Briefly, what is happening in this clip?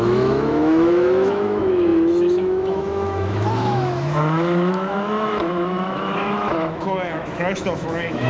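Ferrari sports cars accelerating hard one after another, engines revving up in several rising sweeps that drop back at each gear change.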